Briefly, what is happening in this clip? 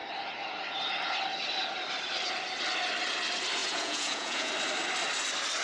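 Jet aircraft making a low pass.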